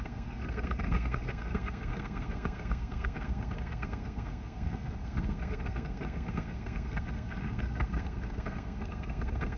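Steady low background rumble with many faint ticks through it.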